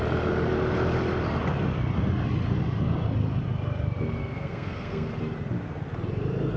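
Yamaha Mio Soul i 125 scooter's single-cylinder engine and CVT running while riding, its drive freshly fitted with a 1000 rpm clutch spring and 12 g rollers. The engine note eases off about four and a half seconds in and picks up again near the end.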